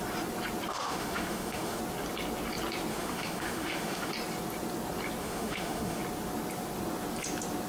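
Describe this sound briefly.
A person chewing pepperoni pizza: soft, scattered wet mouth clicks.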